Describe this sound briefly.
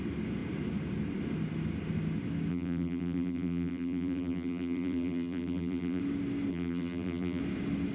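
Cabin noise of a Boeing 737-800 taxiing: a steady low rumble of engines and airflow.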